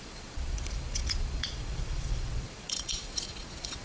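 Small metal clicks and ticks of a little hand tool and tiny parts against the metal cylinder head of a miniature model engine being assembled, in two clusters. A low rumble of handling noise runs under the first cluster.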